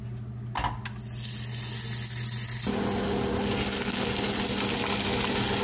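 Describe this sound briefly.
Striped bass fillets sizzling in a hot cast-iron skillet as liquid is poured over them.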